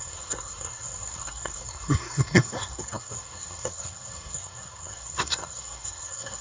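Crickets chirring steadily at a high pitch, with a low background rumble. A few short, sharp knocks come close together about two and a half seconds in, and another near the end.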